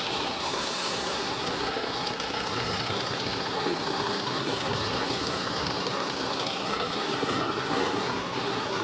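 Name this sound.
fire truck siren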